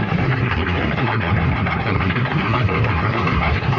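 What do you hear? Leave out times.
Outrigger boat's engine running steadily under way, a continuous fast low chugging.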